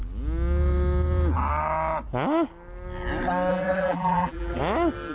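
Highland cattle mooing close by: several long, loud moos that overlap one another, some sliding up and then falling in pitch, with a short one about halfway through.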